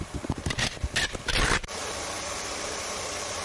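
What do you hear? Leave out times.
Irregular knocks and rustling from handling.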